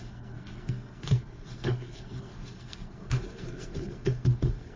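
Trading cards being handled and flipped through by hand: scattered light taps and clicks, the sharpest about a second in and several close together near the end, over a faint low steady hum.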